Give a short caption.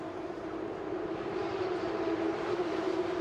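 Steady mechanical drone holding one pitch with slow swells in loudness, like engines or machinery running.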